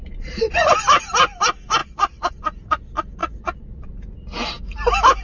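A man laughing hard and uncontrollably, a rapid run of 'ha' bursts at about four or five a second. Near the end he takes a loud gasping breath and breaks into a last quick burst of laughter.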